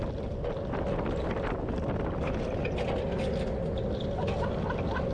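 Small family roller coaster train running along its steel track, heard from the front car: a steady low rumble of the wheels with a constant whine over it and frequent rattling clicks.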